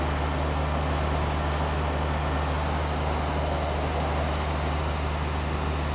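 Bucket truck's engine running steadily at idle, an even low drone with no change in pitch or level.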